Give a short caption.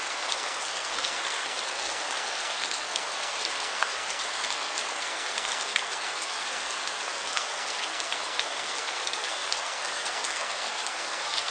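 Steady rain falling on wet ground and leaves, with the hits of single drops heard through the hiss.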